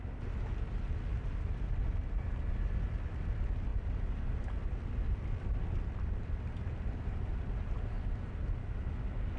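Steady low rumble with a hiss above it, typical of wind and rain noise on the microphone. No single event stands out.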